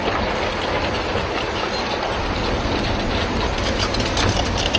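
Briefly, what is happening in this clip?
Steady loud rumbling and rattling.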